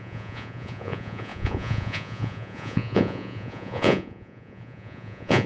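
A hard plastic carrying case being handled and shut: light rubbing and knocks, then a sharp plastic clack about three and a half seconds in as the lid comes down, and a second clack about a second and a half later as the case is pressed closed.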